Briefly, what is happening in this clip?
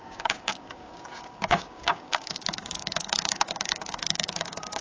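Handling sounds of a veneer glue-up: wooden parts and veneer sheets set down and shifted with scattered light clicks and knocks, and two stretches of soft rubbing hiss.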